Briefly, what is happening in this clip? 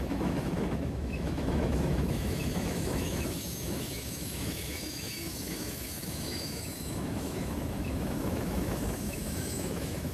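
Freight cars of a passing train rolling by: the steady rumble of steel wheels on rail with occasional clacks.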